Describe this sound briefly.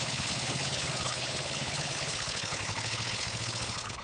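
Motorcycle engine running steadily as the bike is ridden.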